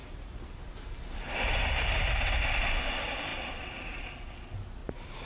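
A long audible exhale of about two seconds, starting one and a half seconds in, with the breath buffeting the microphone.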